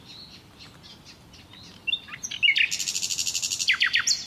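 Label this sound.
songbird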